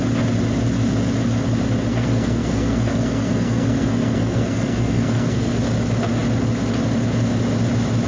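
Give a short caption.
John Deere 2256 combine harvester running under load while cutting oilseed rape.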